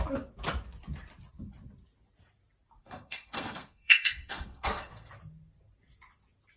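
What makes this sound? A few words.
dog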